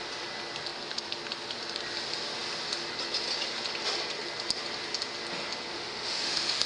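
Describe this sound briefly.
Molten aluminium pouring from a tilting melting furnace into a steel cart, heard as a steady hiss over a machine hum.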